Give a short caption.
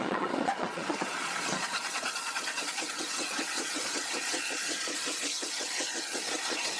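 Great Western Railway steam railmotor No. 93 working past: a steady rush of chuffing steam exhaust and wheels running on the rails.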